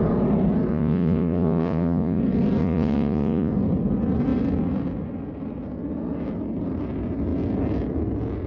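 Roar of a Sukhoi Su-30 fighter jet's twin turbofan engines during a low display pass. It is loudest in the first half and eases a little about five seconds in.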